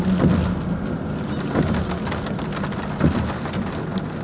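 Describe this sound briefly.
Raindrops tapping on a car's windshield and body, heard from inside the moving car over a steady engine hum and tyre noise on the wet road.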